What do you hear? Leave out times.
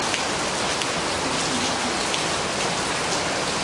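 Gentle rain falling steadily on the leaves of a flowering shrub: a dense, even patter with scattered sharper drop ticks.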